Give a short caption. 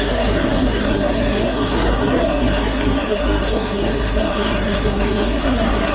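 Honda CB500X's parallel-twin engine running at a steady highway cruise, picked up by a dashcam microphone. An even engine drone holds one pitch throughout, over a low rumble of wind and road noise.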